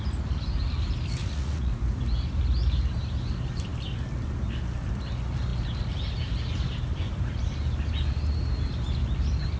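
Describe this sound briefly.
Small birds chirping and twittering over a steady low outdoor rumble.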